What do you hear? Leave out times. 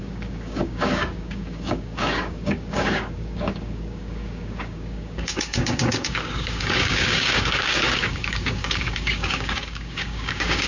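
A kitchen knife slicing through ripe tomatoes on a plastic cutting board, with irregular sharp taps of the blade against the board.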